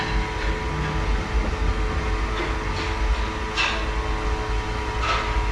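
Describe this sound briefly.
A heavy cloth cover swishes and rustles in a few short strokes as it is spread and smoothed over a giant pot's lid. Underneath runs a steady low machine rumble with a hum.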